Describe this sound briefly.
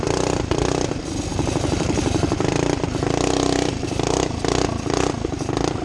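Small engine of a modified motorized barstool racer running hard, heard from onboard, its pitch rising and dropping with the throttle.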